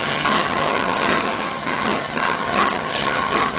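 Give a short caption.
LNER Peppercorn A1 Pacific 60163 Tornado, a three-cylinder steam locomotive, working hard with a train: a steady run of exhaust beats over steam hiss.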